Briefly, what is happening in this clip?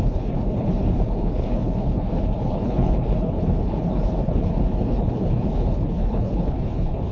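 In-cabin sound of a Porsche Panamera Turbo's twin-turbo V8 running flat out in sixth gear at close to 300 km/h, its steady drone buried in heavy wind and road noise as the speed creeps upward.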